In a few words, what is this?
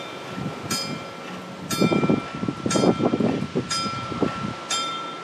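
crossing bell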